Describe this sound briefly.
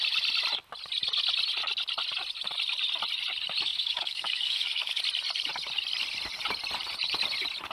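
Black stork nestlings giving a dense, continuous rasping chorus of food-begging calls, with wing flapping and scuffling on the nest as they are fed.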